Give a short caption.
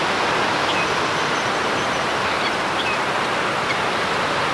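A steady rushing background noise.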